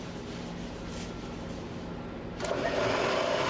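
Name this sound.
milling machine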